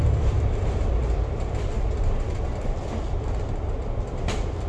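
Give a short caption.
Alexander Dennis Enviro500 double-deck bus heard from inside while under way.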